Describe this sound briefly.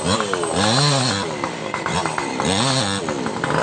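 Small two-stroke chainsaw cutting through a large felled tree trunk.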